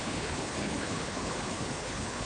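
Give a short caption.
Light rain falling.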